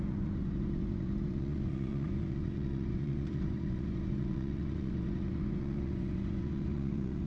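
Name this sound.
motorcycle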